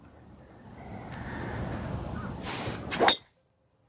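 Golf driver striking a ball: one sharp, loud impact a little over three seconds in. Before it comes a rushing noise that builds steadily.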